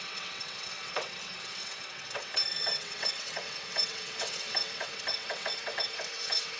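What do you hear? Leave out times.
Gene Cafe coffee roaster running with a steady hum as its drum turns the beans.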